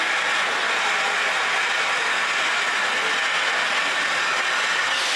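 Steam hissing steadily and loudly from a standing Class C61 steam locomotive. The hiss eases slightly right at the end.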